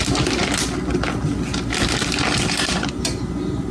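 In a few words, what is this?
rustling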